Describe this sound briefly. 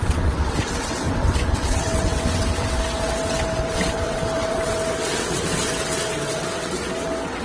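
Shark DuoClean upright vacuum running over carpet, its brushroll sucking up confetti and glitter with scattered crunching clicks.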